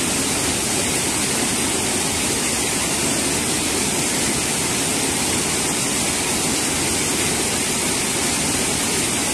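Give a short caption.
Mountain river rushing over rocks in a shallow rapid: a steady, unbroken rush of water.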